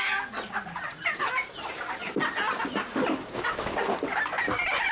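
Chickens clucking: a string of short, irregular calls, a little louder near the end.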